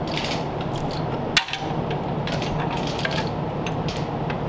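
Scattered metallic clicks and clinks of hand tools, ratchet-like, with one sharp knock about one and a half seconds in, over a steady shop hum.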